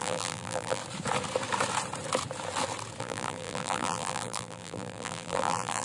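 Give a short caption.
Hands crushing and crumbling a dry, gravelly block of cast black concrete: a dense, continuous crunching and crackling with irregular louder crunches, as grit and small stones pour into a plastic tub.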